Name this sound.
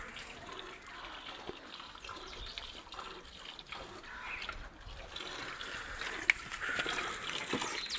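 cow milking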